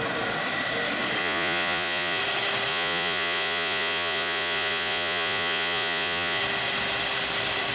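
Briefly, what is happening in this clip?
CNC router spindle spinning up.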